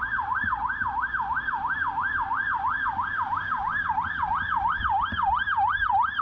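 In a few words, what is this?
siren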